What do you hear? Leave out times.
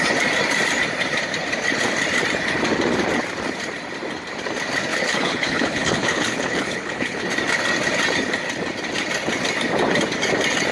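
Loaded stone hopper cars of a freight train rolling through a grade crossing, steel wheels rumbling and clicking over the rails, with a steady high tone running above the rumble. Wind buffets the microphone.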